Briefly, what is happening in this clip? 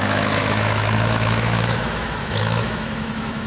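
Powertrac ALT 4000 tractor's diesel engine running while it pulls a trailer loaded with bricks, the engine note rising and falling.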